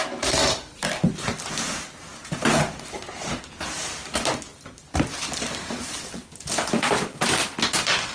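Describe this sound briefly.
Cardboard shipping box being opened by hand: plastic strapping pulled and cut, and the cardboard scraped, rustled and handled in irregular bursts, with a few louder sharp noises among them.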